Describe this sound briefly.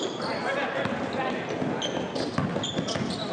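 Basketball game in a gym: a ball bouncing on the court as it is dribbled, with players' and spectators' voices echoing in the hall.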